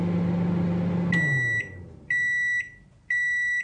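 Microwave oven running with a low hum that winds down and drops in pitch as it stops. Then come three evenly spaced beeps of about half a second each, signalling that the cooking time is up, and a sharp click near the end.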